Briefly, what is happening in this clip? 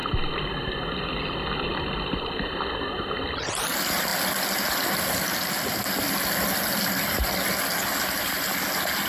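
Steady flow of a small urban river, an even rushing and trickling of water.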